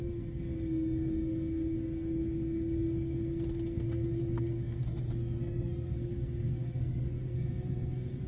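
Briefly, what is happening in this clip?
A Boeing 787-9's GEnx engine starting, heard inside the cabin over a low rumble: a strong hum creeps slowly upward in pitch.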